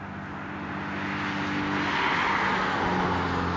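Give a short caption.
Road traffic passing on a highway.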